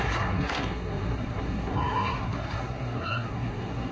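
A front door's handle and latch clicking twice as the door is opened, then a steady low outdoor rumble with two brief high-pitched chirps near the middle.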